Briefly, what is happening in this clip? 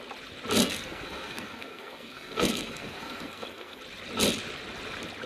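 Racing double scull under way.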